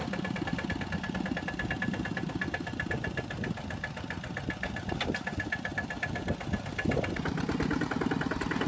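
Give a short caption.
Single-cylinder diesel engine of a Kubota two-wheel walking tractor running under load as its cage wheels work through mud, with a few sharp knocks along the way.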